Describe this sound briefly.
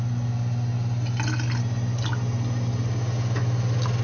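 Water running down a stainless steel sink drain over a low steady hum, with a few sharp drips.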